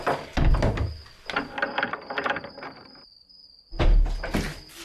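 Apartment front door handled with its security chain: a heavy thump as the door is pushed to, a run of small clicks and rattles as the chain is slid off, then another heavy thud as the door is opened again.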